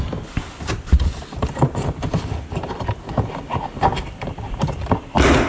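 Small plastic clicks and knocks as a hand works the float-switch sensor housing loose in the base pan of a Bosch dishwasher. Near the end comes one loud snap as the sensor clicks free.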